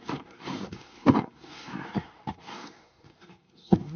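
Packaging handling: a cardboard sleeve rustling as it slides off a hard plastic drill carry case, with several short knocks and clicks as the case is handled and set down. The loudest knock comes about a second in.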